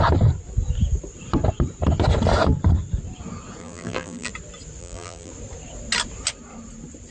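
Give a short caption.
Scattered knocks and clatters in four short bursts, over a steady high-pitched whine.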